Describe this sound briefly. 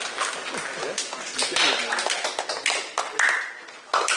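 Men's voices chattering.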